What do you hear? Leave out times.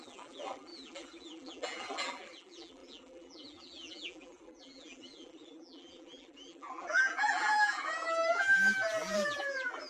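Domestic chicks peeping in quick, high, falling chirps throughout.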